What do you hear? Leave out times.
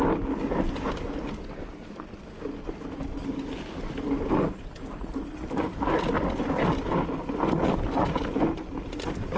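Mountain bike ridden over a rough trail.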